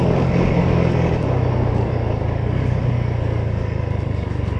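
Yamaha Sniper 150 motorcycle's single-cylinder engine running steadily under the rider, over a haze of wind and road noise, slowly getting quieter.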